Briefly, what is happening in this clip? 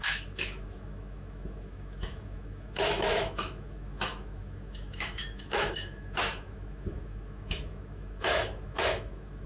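Steel spatulas clacking and scraping on the frozen steel plate of a rolled-ice-cream pan as bananas are chopped into the setting cream base.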